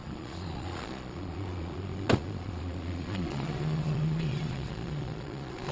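A motor vehicle's engine running with a steady low hum that steps up in pitch a little past halfway, with one sharp click a little after two seconds in.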